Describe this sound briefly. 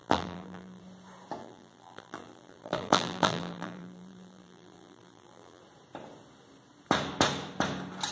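Indian grey hornbill rapping its bill against a glass window pane.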